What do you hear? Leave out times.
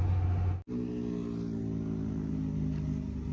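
Truck engine and road noise heard from inside the cab while cruising on a highway: a steady low drone.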